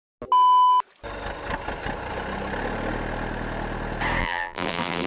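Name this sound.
truck engine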